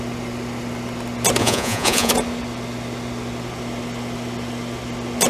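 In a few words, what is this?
sound effect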